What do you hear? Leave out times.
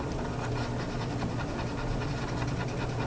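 Paper blending stump rubbing over pencil graphite on drawing paper in quick, short back-and-forth strokes: a soft, continuous scratchy rubbing, over a steady low hum.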